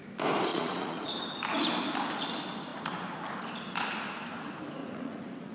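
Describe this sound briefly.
Table tennis rally: the ball clicking off bats and table, with short high squeaks of shoes on the sports floor.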